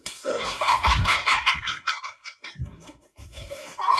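Several people burst out laughing loudly about a quarter second in, in quick repeated pulses. The laughter fades after about two seconds, with a few low thuds under it.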